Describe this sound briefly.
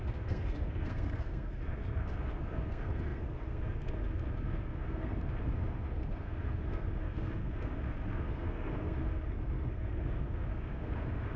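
Steady wind rumble on the microphone of a camera riding along on a moving electric bicycle, deep and unbroken throughout.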